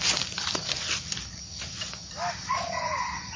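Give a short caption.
Outdoor ambience dominated by a steady high-pitched insect drone.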